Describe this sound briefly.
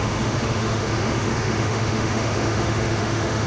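Foden crane truck's diesel engine running steadily while its crane lifts a tank engine.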